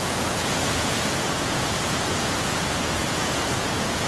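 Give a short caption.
A river in flood rushing past: fast, muddy water churning and carrying sediment, a steady, even wash of noise with no breaks.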